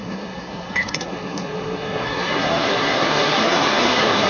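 Convection microwave oven being set by keypad: a short beep and a click a little over half a second in, then the oven starts and runs with a steady whirring hum of its fan that slowly grows louder.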